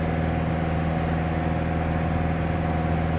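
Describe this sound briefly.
Light touring aircraft's engine and propeller droning steadily, heard from inside the cabin.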